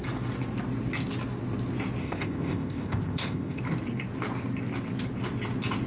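Two people biting into burritos and chewing: faint wet mouth sounds and small clicks over a low steady hum, with a sharper click about three and a half seconds in.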